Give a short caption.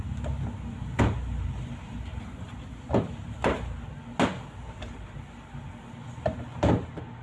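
About ten sharp knocks and clacks, spaced irregularly, from dough being handled, cut and set down on a stainless steel work table and a plastic kitchen scale. A low steady hum runs underneath.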